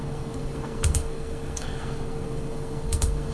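Two computer mouse clicks about two seconds apart, each a quick double tick, over a faint steady hum.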